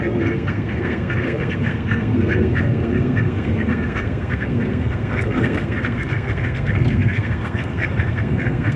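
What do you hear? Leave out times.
Ducks quacking: many short calls in quick succession.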